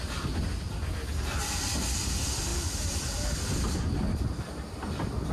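Steam hissing from a GWR 6400 class pannier tank locomotive for a little over two seconds, starting and stopping abruptly, over a steady low rumble from the train.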